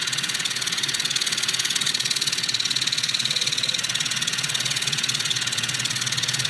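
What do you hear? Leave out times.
Super 8 app's simulated film-sprocket sound: a fast, steady mechanical clatter.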